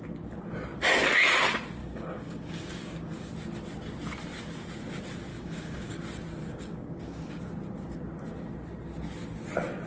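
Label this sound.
nose blowing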